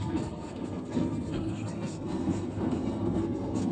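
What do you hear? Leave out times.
Steady road and engine noise of a moving car heard from inside the cabin, a low rumble with scattered light clicks.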